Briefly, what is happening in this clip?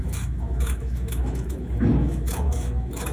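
Small scissors snipping through the lace of a lace-front wig: a string of quiet, irregular snips.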